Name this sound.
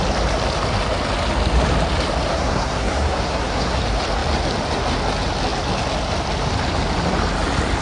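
stream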